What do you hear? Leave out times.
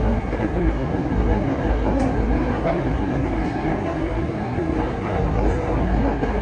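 Running noise inside a Yokohama Municipal Subway 3000S car with Mitsubishi IGBT-VVVF control, heard as a steady rumble of wheels on rail while the train travels at speed.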